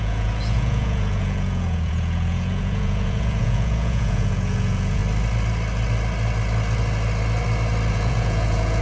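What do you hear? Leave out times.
Heavy diesel engine of earthmoving machinery running steadily.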